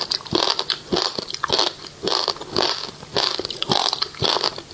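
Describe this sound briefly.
Rapid, steady crunching as frozen passion fruit ice, pulp and seeds, is bitten and chewed close to a lapel microphone.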